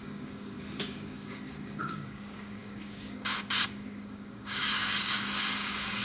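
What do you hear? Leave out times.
Gravity-feed airbrush spraying black paint: a steady hiss of air, a bit loud with paper masking around the model.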